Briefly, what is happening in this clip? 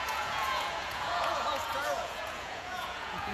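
Gym hall chatter: many girls' voices talking and calling over one another.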